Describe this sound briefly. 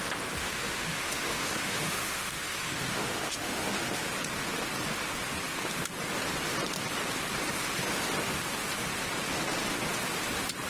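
Heavy thunderstorm rain falling steadily.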